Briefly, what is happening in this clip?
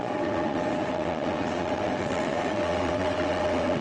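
EF65 electric locomotive and its 14-series passenger coaches rolling past along a station platform: a steady rumble of wheels on rail with a low hum.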